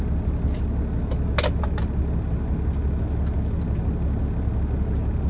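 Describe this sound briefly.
Steady low rumble of a Peterbilt semi truck's diesel idling, heard from inside the sleeper cab.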